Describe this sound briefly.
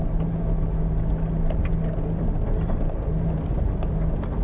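Jeep Wrangler engine running at a steady pace while driving a rough dirt track, with a low rumble and scattered clicks and rattles.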